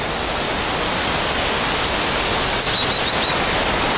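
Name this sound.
ambience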